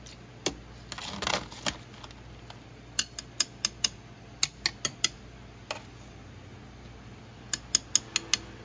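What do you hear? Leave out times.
A plastic ladle scoops cubed tofu out of a tub of water and drops it with zucchini and green onion into earthenware ttukbaegi bowls, making light watery sloshing.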